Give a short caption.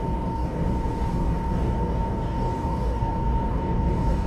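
Keikyu 1500 series train's Mitsubishi GTO-VVVF inverter, heard inside the car, whining down in pitch under braking as the train slows into the station.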